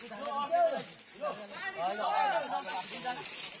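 Men's voices calling out and talking at some distance, over a faint steady high hiss.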